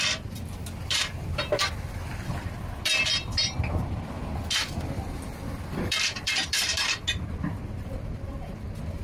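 Pieces of scrap steel clanking and clinking against one another as they are shifted and pulled from a pile, in irregular single clanks and quick clusters with a short metallic ring. A low steady hum runs underneath.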